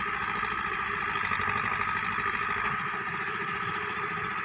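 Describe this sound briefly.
Terex backhoe loader's diesel engine running steadily while it digs, heard from a distance.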